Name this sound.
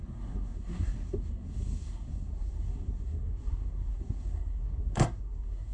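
cabinet drawer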